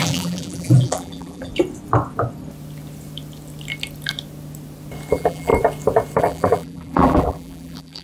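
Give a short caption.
A run of kitchen sounds: a wire dough whisk knocking and scraping in a ceramic bowl of sourdough dough.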